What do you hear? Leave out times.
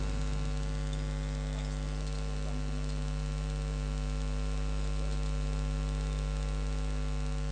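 Steady electrical mains hum from the amplified sound system: a low, even drone with several overtones.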